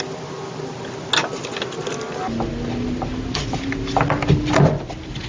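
Flathead screwdriver working the hose clamp screw on a car's air intake tube, a few scattered clicks. Then the plastic intake tube is handled and worked loose by hand, a cluster of knocks and clacks with a sharp one about four and a half seconds in, the loudest.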